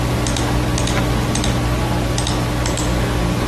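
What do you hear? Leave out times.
Computer mouse left-button clicks.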